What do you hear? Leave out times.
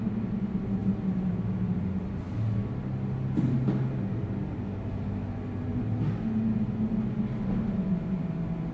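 Steady low mechanical hum of running machinery, wavering slightly in pitch.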